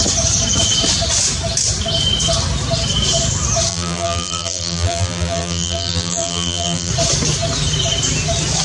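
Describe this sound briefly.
Birds calling over and over in the background.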